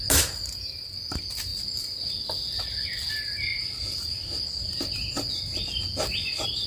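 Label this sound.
hatchet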